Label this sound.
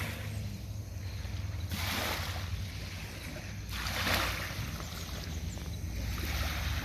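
waves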